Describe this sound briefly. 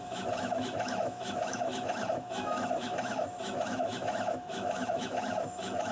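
CNC coil winding machine running a winding cycle, winding copper wire onto a Husqvarna SM/TE610 alternator stator coil.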